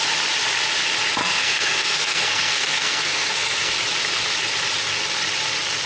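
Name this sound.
frying food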